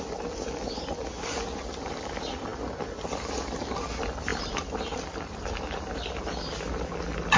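Pot of crawfish and shrimp simmering, with a steady low rumble underneath and soft rustling as a plateful of fresh basil and mint is tipped in. About seven seconds in comes a brief loud clatter.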